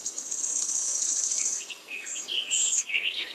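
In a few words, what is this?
insects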